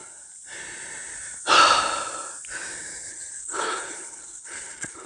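A man breathing hard, about five loud breaths in a row at roughly one a second, the loudest about two seconds in. He is winded from a hot, steep uphill hike.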